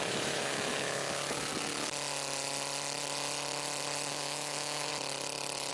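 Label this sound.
model aircraft engine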